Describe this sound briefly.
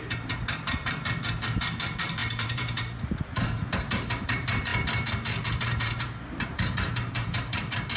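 Wood lathe turning a large wooden blank.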